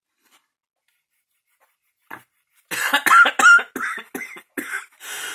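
A woman coughing hard, several coughs in quick succession, starting about halfway through after a near-silent stretch.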